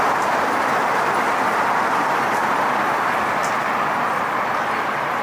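Steady wash of road traffic from a wide multi-lane city avenue, easing off slightly toward the end, with a few faint clicks on top.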